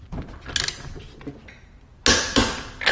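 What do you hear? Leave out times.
Ratchet wrench clicking in repeated runs of quick clicks as a car wheel's lug nuts are run down and tightened, with a few louder clacks.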